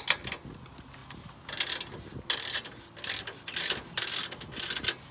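Hand ratchet with a 22 mm socket being worked back and forth on a front lower control arm bolt, its pawl clicking in short runs on each return stroke, about one run every half second to second. The nut is already broken loose and turns freely.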